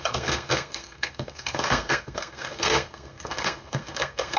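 Plastic minidisc cases clicking and clattering against one another as they are handled and pulled out of a packed plastic storage box. A run of irregular sharp clicks, the loudest about two and three seconds in.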